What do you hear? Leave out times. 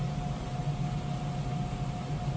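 Steady machine hum, low and unchanging, with a thin constant whine above it.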